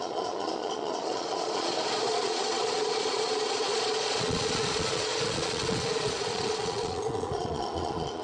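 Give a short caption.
A 1/16 RC Tiger I tank's on-board sound unit plays a steady simulated engine idle through its speaker.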